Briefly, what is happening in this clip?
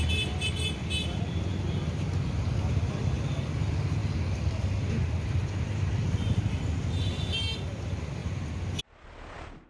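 Street traffic: a steady low rumble of vehicle engines with short vehicle-horn toots several times.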